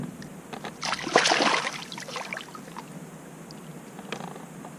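A hooked fish thrashing at the water surface: a splashing burst about a second in, the loudest sound, with faint water clicks and ticks around it.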